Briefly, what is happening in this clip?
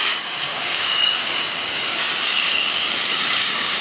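Freight cars of a long CSX freight train rolling past, boxcars and covered hoppers rattling over the rails, with steady high squealing tones from the steel wheels.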